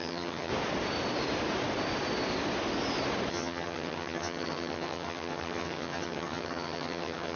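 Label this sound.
bird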